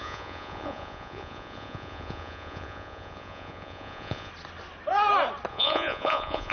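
Players shouting loudly on a small-sided football pitch, starting about four and a half seconds in. Through the shouting come several sharp thuds of the ball being kicked.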